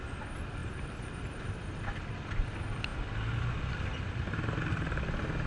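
Bajaj Pulsar's single-cylinder engine running as the motorcycle rides slowly, with road and wind noise, recorded by a GoPro mounted on the bike. A couple of short clicks about halfway through.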